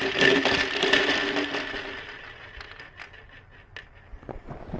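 A roar dying away over about two seconds, followed by faint scattered clicks and crackles.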